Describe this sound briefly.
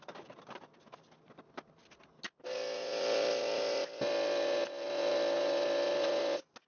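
Light clicks and taps of a thin plastic strip being handled and bent around a letter form.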